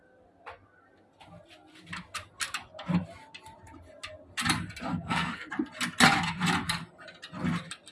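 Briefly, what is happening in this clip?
Irregular clicks, taps and light knocks of hands handling a door lock and an aluminium window frame and sill, scattered through the whole stretch rather than in a steady rhythm.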